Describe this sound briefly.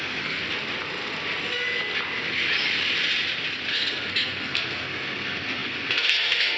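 Drilling-rig floor noise while tripping pipe: steady machinery running.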